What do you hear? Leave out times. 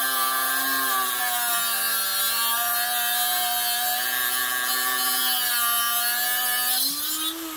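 Harbor Freight Chicago Electric 3-inch electric cut-off tool, with a 3-amp, 20,000 RPM motor, cutting through a metal rod with a thin 60-grit Warrior abrasive wheel: a steady high whine with the grinding of the wheel, its pitch wavering slightly as it is pressed into the cut.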